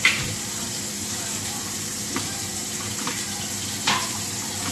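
Kitchen tap running steadily into a stainless steel sink, with a few short crackles of the plastic wrapping of a pork butt roast being pulled open, near the start and again about four seconds in.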